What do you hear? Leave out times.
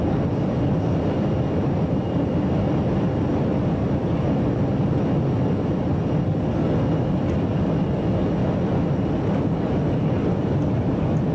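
Steady cabin noise of an airliner's engines running on the ground before takeoff.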